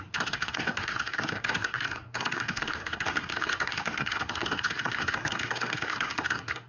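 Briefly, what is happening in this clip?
Very fast typing on a backlit computer keyboard: a dense, unbroken clatter of keystrokes at about 150 words per minute, with a few brief pauses.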